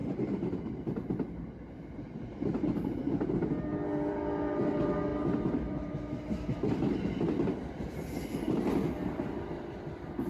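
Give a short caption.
NJ Transit commuter rail cars rolling past and pulling away.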